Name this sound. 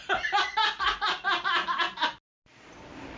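laughter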